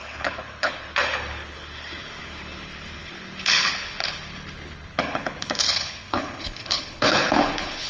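Small metal parts of a low-profile ratchet being handled and set down on a hard tabletop: scattered light clicks and taps. A few come early, then after a pause of about two seconds they come more often, the loudest one near the end.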